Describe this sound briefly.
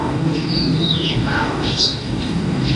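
Small birds chirping: a few short downward-sweeping calls and a brief high thin whistled note, over steady low background noise.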